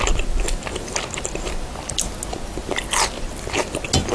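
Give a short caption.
Close-miked chewing and crunching of food chunks eaten from a fork, with wet mouth clicks.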